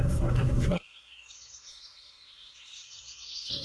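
A small bird chirping repeatedly outdoors: a quick series of faint, high, downward-sliding chirps, several a second. Before that, about a second of car-interior noise that stops suddenly.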